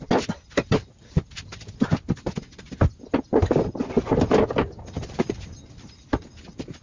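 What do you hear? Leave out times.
Hand work with tools and wooden cabinet parts during a sink installation: scattered sharp clicks and knocks.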